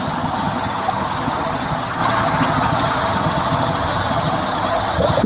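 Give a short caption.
Steady high-pitched chorus of summer insects in the trees.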